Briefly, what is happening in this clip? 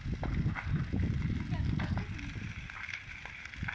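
Wooden buildings burning in a large open fire: a continuous low rumble with frequent sharp crackles and pops.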